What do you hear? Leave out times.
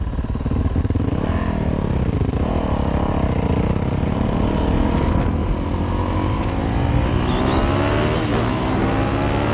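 Yamaha YZ450F dirt bike's single-cylinder four-stroke engine under way, revving up and dropping back again and again as it pulls through the gears.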